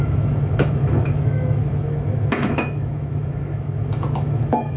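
Metal pots and utensils clinking and knocking on a kitchen counter, about five scattered clinks, two of them close together in the middle, over a steady low hum.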